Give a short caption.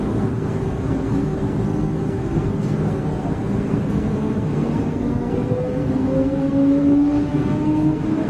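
Inside an X10 electric commuter train pulling away from a station, its traction motors whine in several tones that rise steadily in pitch as it speeds up, over the rumble of wheels on rail.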